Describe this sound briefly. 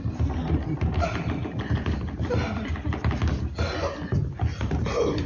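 Wordless vocal sounds from a performer on stage, cries and groans rather than speech, over a steady low rumble.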